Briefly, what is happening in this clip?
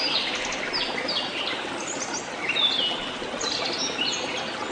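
Many small birds chirping, short high calls overlapping one another without a break, over a faint steady hiss.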